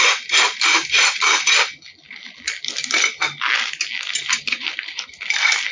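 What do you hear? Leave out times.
Plastic wrapping crinkling and rustling in quick strokes as a softbox's aluminium speed ring and its thin rods are unpacked and handled, with a few dull knocks as the parts are moved.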